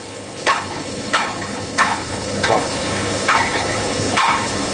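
Metal spatula knocking on a large iron tawa, about six sharp ringing taps roughly every two-thirds of a second, the 'tak tak' of chopping and stirring magaz. Under it, desi ghee and gravy sizzle steadily on the hot tawa.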